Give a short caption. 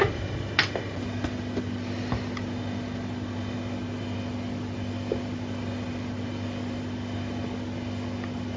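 Milk poured from a carton into a mug of tea, the pour faint under a steady low hum.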